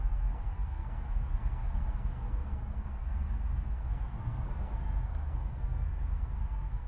all the mornings of the ... - sept 4 2013 wednesday 07:09
Maribor, Slovenia, 4 September 2013